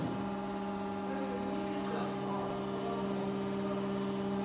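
Metal die casting machine running with a steady hum, after a short knock at the very start.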